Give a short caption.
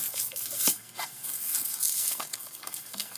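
A dog biting and snapping at running water splashing onto a wooden deck: a steady hiss of water with irregular sharp, splashy snaps.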